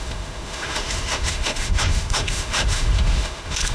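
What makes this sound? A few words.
knife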